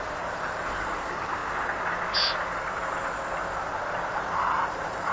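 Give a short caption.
A frog gripped in a snake's jaws giving harsh, croaking distress cries in a few short runs, over a steady hiss.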